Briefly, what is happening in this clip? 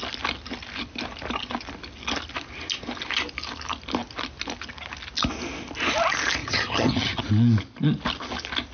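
Close-miked biting into and chewing of marinated grilled beef short ribs (LA galbi), with many small wet mouth clicks and smacks.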